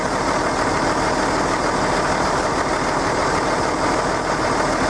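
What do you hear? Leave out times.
Deutz-Fahr tractor's diesel engine idling steadily.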